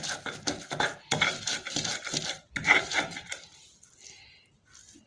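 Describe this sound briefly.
A stone grinding stone (lohoro) rubbed and rocked back and forth on a flat stone slab (silauto), crushing ingredients into paste with rapid gritty scraping and knocking strokes. The grinding comes in three long runs.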